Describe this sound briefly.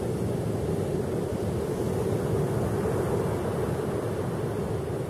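Sea surf breaking and washing up the shore, a steady rush of waves, with wind buffeting the microphone.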